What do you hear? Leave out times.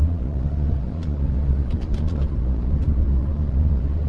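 Steady low rumble of road, tyre and engine noise from a Hyundai HB20 1.6 automatic on the move.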